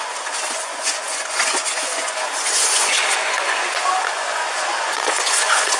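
Rustling and scraping picked up by a police body-worn camera's microphone while a car's seat and floor are searched by hand, with a few sharp knocks, most of them near the end.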